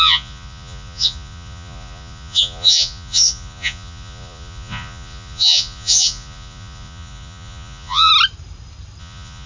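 Baby monkey crying: high, wavering pitched calls, two near the start and one near the end, with shorter sharp squeaks in between.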